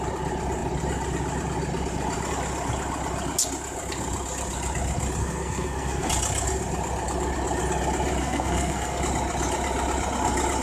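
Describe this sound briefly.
BEML bulldozer's diesel engine running steadily.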